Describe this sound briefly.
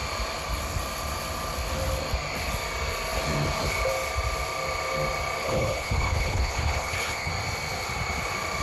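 Cordless battery-powered pressure washer running steadily: its pump motor whines over the hiss of the water jet blasting grass off the underside of a mower's metal cutting deck.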